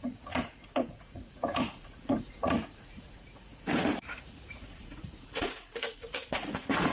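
A blade striking a bamboo pole as its nodes are trimmed, in irregular sharp knocks, with a rustle of leaves about six and a half seconds in as the pole is moved.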